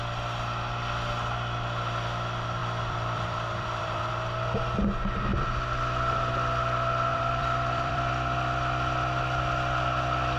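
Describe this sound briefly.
Outboard motor of a speedboat running steadily at speed while towing a banana boat, over a rush of water and wind.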